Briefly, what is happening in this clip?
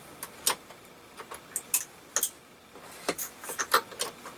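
Metallic clicks and clacks of a Ponsness/Warren Model 375 single-stage shotshell press being worked, with 12-gauge hulls and loading components handled at it. They come in irregular bursts with short pauses between.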